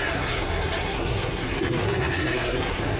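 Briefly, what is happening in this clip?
Sheets of fish cake being stir-fried in sauce and turned with a wooden spatula in a coated wok: a steady sizzle with the spatula scraping and a few soft knocks against the pan.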